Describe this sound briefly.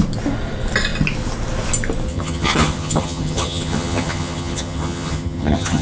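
Metal spoons and forks clinking and scraping against ceramic plates during a meal, in scattered short clicks.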